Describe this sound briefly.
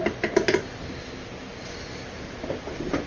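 Light metallic clicks and clinks of automatic-transmission gears and shafts being handled and lifted out of the case.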